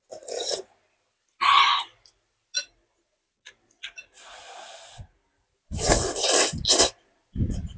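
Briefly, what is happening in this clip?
A person eating spicy noodle soup close to the microphone: loud slurps of noodles and broth, with chewing and small wet mouth clicks between them.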